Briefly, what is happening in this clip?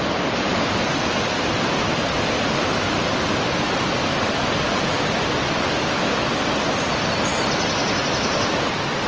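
Steady rush of a fast-flowing woodland river and its small waterfalls.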